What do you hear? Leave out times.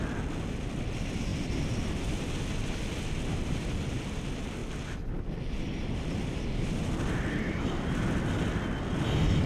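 Wind rushing over the camera microphone of a paraglider in flight, a loud steady rumble.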